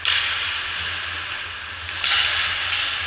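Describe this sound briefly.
Ice hockey play heard from a goalie's helmet camera: scattered sharp clacks of sticks and puck over a low steady rink rumble.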